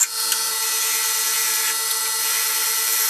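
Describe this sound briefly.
A wood lathe runs steadily with a turning tool cutting the spinning wooden blank.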